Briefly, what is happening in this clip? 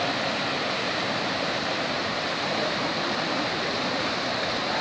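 Fast floodwater rushing and churning around tree trunks: a steady, unbroken rush of moving water.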